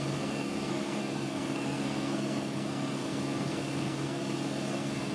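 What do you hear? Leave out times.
Cessna 172S's four-cylinder Lycoming engine and propeller droning steadily inside the cabin, over a rushing hiss.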